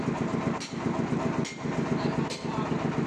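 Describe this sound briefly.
Sawmill's engine running steadily at idle while the log is set on the carriage.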